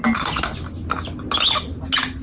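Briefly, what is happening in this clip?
Water bottle handling: a quiet stretch of drinking.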